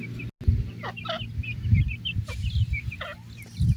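Grey francolins giving soft, quick chirping calls, many short high notes in a loose run. Under them a low rumble and a few dull thumps of microphone handling.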